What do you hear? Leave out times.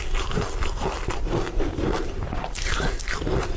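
Close-miked crunching of frozen, icy food being bitten and chewed: rapid, irregular crisp crunches with no pause.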